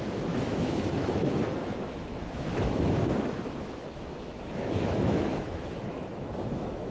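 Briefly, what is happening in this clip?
Muffled underwater rumble and hiss of a scuba diver's breathing through a regulator.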